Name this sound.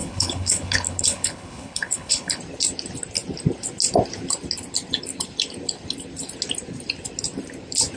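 dog licking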